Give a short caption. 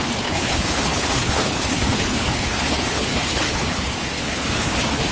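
Water pouring over a dam spillway and down rocky falls, a steady, even rush of falling water.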